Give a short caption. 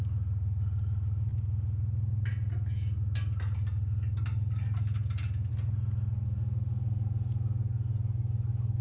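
Truck engine and road noise droning steadily while driving.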